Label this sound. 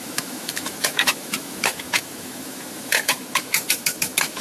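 bamboo striking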